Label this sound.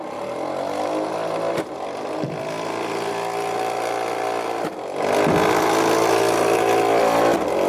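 flywheel shooter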